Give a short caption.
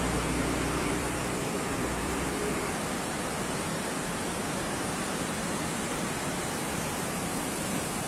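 Muddy floodwater rushing steadily across a road, with a bus engine running as it drives through the water.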